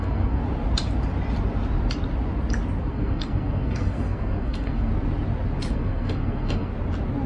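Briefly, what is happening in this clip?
Close-up chewing of crisp, unripe green mango.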